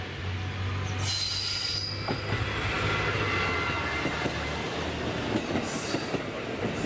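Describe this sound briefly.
JR East KiHa E130 diesel railcar rolling slowly through a station, its engine droning low.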